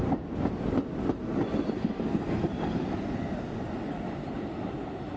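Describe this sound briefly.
Staten Island Railway R44 subway train pulling away from the station.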